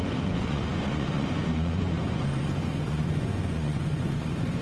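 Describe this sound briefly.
Cummins ISC inline-six diesel of a 2002 Blue Bird CS transit bus idling steadily, heard from inside the cabin.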